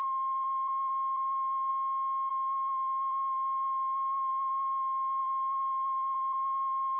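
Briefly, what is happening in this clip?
Steady, high-pitched line-up test tone that accompanies colour bars on a video tape, one unchanging pitch that starts and cuts off abruptly. A faint low hum sits beneath it.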